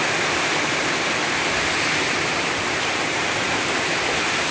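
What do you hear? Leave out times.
Heavy rain pouring down in strong wind: a steady, dense rush of water.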